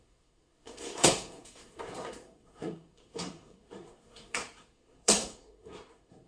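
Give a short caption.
Irregular knocks and bangs on a tumble dryer's sheet-metal casing, worked with a block of wood to straighten out the caved-in top.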